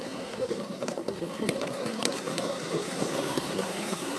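Lego train's small electric motor whining steadily as the locomotive runs along plastic track, heard from on board, with a few sharp clicks.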